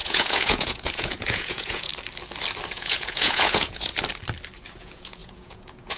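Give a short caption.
2017-18 Panini Hoops trading-card pack wrappers being torn open and crinkled by hand.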